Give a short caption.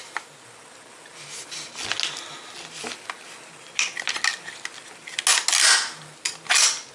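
Henry pump-action .22 LR rifle being worked by hand: the slide racked back and forth in a series of sharp metallic clacks, often in quick pairs, with fainter clicks of the action between and pauses in between strokes.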